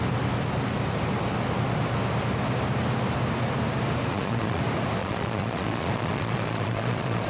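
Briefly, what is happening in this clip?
Waterfall cascading over rock into the fjord: a steady rush of falling water, with a steady low hum from the tour boat's engine underneath.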